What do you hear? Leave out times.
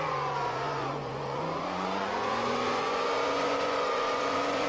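SUV engine revving hard during a burnout.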